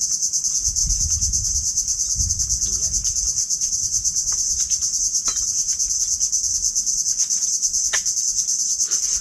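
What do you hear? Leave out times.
A dense insect chorus in the trees: a steady, high-pitched, rapidly pulsing trill, with a few faint clicks underneath.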